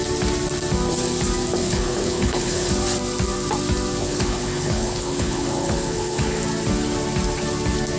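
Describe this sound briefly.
Minced garlic and onion frying in oil in a granite-coated wok, a steady sizzle with a wooden spatula scraping and stirring.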